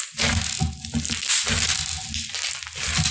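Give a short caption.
Crunchy slime packed with foam beads being stretched, squeezed and pressed by hand, giving dense runs of crackling pops and snaps with squishy thuds.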